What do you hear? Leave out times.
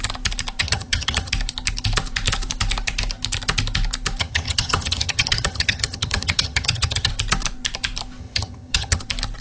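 Continuous two-handed typing on a Vissles LP85 low-profile keyboard with optoelectric scissor switches.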